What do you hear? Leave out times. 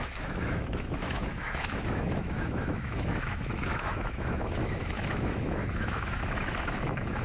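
Mountain bike descending a trail at speed: wind rushing over the camera microphone, with the tyres rumbling over the ground and frequent knocks and clatter from the bike over bumps.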